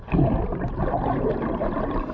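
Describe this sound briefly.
Scuba diver breathing underwater through a regulator.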